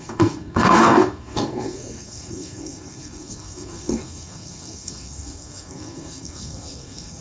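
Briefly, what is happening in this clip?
Blending brush rubbing faintly over cardstock and a vellum doily in light, repeated strokes, ink being brushed through the doily onto the card.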